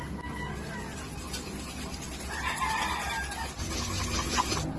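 Hand wire whisk stirring a glutinous rice flour and coconut milk batter in a stainless steel bowl, scraping with scattered light clicks against the metal. A pitched animal call sounds in the background around the middle.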